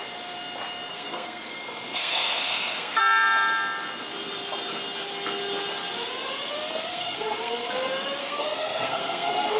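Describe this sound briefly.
A Tobu 100 series Spacia electric limited express pulls out.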